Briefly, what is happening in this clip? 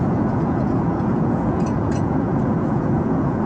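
Steady cabin noise of a Boeing 747-8 in cruise flight: an even rush of airflow and engine noise, heard from inside the passenger cabin.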